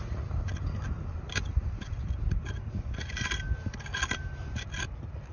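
Metal hand tool scraping and tapping against rock with a dozen or so sharp clinks, some ringing briefly, as a nodule is pried loose from weathered basalt, over a steady low rumble.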